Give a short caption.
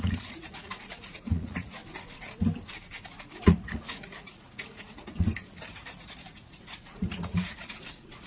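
Hands scrubbing lemons in a stainless steel bowl of water.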